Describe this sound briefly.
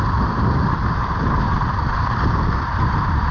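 Wind rushing over an action camera's microphone while skiing downhill, with the steady hiss and scrape of skis on groomed snow underneath.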